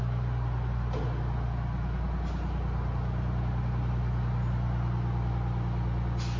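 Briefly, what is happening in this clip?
American LaFrance fire engine idling steadily with a deep, even engine hum, and a few short sharp ticks over it.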